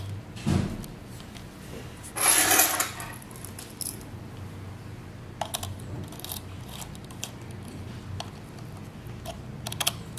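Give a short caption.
Small metallic clicks and scrapes of a screwdriver and wire working the screw terminals of a Full Gauge TIC-17RGTi controller as the sensor cable is fastened.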